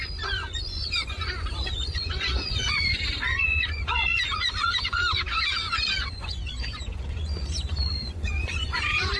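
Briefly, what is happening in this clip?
A flock of herring gulls calling over one another, many wavering high calls overlapping in waves that swell and ease, with wind rumbling on the microphone.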